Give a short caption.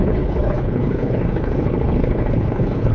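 Suzuki 2.5 hp four-stroke outboard running steadily at a slow trolling speed, pushing a small jon boat.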